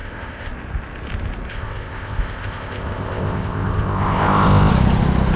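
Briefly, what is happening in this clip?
Motorcycle passing close by and pulling away.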